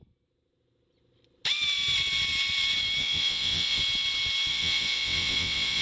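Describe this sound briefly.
Pneumatic air ratchet spinning out intake-manifold bolts in runs, with a high steady whine that settles slightly lower as each run starts and cuts off sharply.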